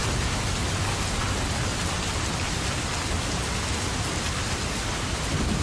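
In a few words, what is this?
rain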